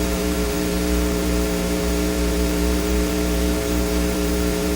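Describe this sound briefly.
Steady electrical mains hum, a low buzz with no other sound, left where the recording's sound has dropped out.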